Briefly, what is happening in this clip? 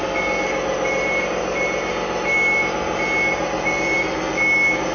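MAN F2000 RC truck's multifunction sound unit playing a diesel-truck engine sound with a regular reversing beeper.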